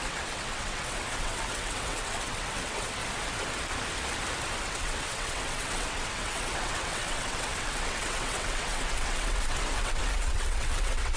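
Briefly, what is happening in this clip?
Steady rain falling.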